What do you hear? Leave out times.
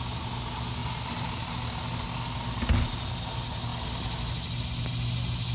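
Steady low hum of an engine or motor running.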